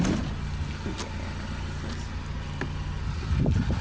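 A vehicle engine running steadily nearby as a low hum. Two short, louder thumps come just after the start and near the end.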